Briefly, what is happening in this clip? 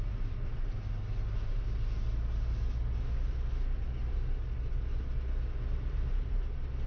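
John Deere 6506 tractor's engine running steadily, a low drone heard from inside the cab as the tractor drives.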